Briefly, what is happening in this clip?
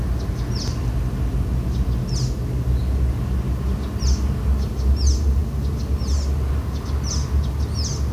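Several small songbirds singing in many voices: short, high chirps and quick runs of notes throughout.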